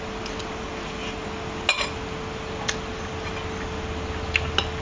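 Metal fork and spoon clinking and scraping against a ceramic plate while eating noodles: scattered sharp clinks, the loudest about one and a half seconds in and a quick cluster near the end.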